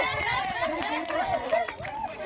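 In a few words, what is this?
people cheering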